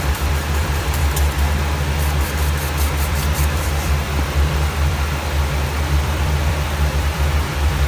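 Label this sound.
background rumble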